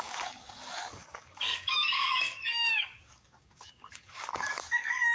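A rooster crows about one and a half seconds in, a drawn-out call that falls in pitch at the end. A chicken calls again near the end, over scattered rustles and crunches in dry leaf litter.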